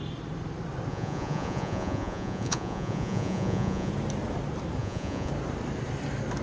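Recorded engine sound played through the small built-in speaker of a diecast Mercedes G-Wagon 4x4 scale model: a steady idling engine that swells a little around the middle. A few small clicks from the model being handled.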